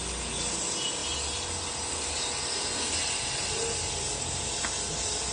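Pressure washer running steadily, its water jet spraying onto an air conditioner's metal coil and chassis.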